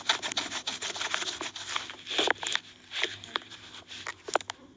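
Rubbing and scratching on a smartphone right at its microphone as the phone's camera lens is wiped clean, a dense run of scratchy strokes and clicks that stops shortly before the end.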